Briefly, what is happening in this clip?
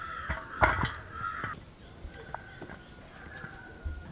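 Crows cawing.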